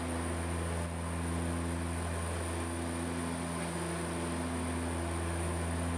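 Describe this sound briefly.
Cabin sound of a de Havilland Canada DHC-6 Twin Otter in flight: its twin PT6A turboprop engines and propellers give a steady, loud drone. Over it sit a slow, even wavering beat between the two propellers and a thin, steady high turbine whine.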